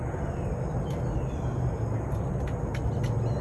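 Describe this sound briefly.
Outdoor background: a steady low hum, with a few faint high bird chirps and a few soft clicks.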